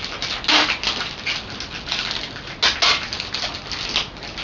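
Adhesive tape being handled and pressed onto a chain of plastic bottles: continuous crackling and rustling with a few short, sharp rasps of tape pulling, the loudest about a second in.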